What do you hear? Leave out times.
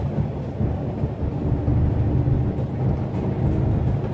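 Steady low rumble of a moving vehicle heard from inside, with a faint high whine above it and a few short knocks or bumps along the way.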